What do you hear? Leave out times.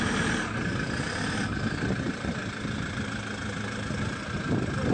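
A vehicle engine running, with voices in the background, for most of the time.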